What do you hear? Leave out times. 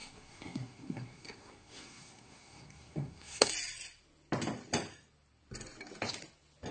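Kitchen clatter: dishes and cutlery clinking and knocking in a string of short, separate bursts.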